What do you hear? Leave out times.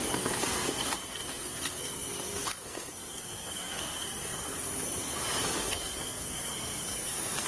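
Footsteps and brushing through leaf litter and forest undergrowth, in irregular scattered rustles, over a steady high-pitched whine.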